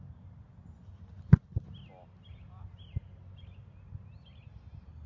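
A football punted: one sharp, loud thump of the foot striking the ball about one and a half seconds in, followed by a few smaller knocks. Birds chirp through the rest.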